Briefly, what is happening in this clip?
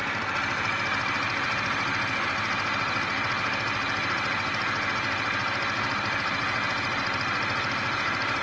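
Mikron WF21C milling machine cutting a metal plate with a 10 mm HSS endmill: steady spindle and cutting noise with a constant high whine.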